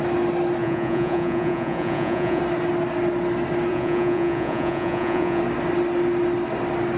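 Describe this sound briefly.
Electric-driven G&E metal shaper running steadily.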